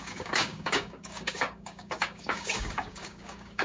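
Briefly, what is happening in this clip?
Irregular splashes and patter of bathing water, scooped from a plastic bucket and poured over the body.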